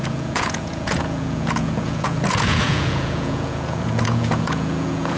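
Footsteps and scattered knocks on a hardwood gym floor, echoing in the hall, the loudest about two and a half seconds in, over a steady low hum.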